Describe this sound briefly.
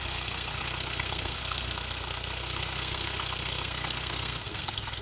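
Mercruiser 470 3.7-litre four-cylinder sterndrive engine idling steadily, running out of the water on a garden hose.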